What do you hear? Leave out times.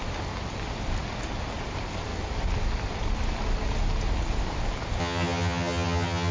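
Steady hiss of outdoor background noise.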